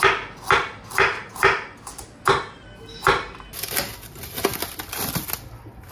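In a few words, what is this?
knife chopping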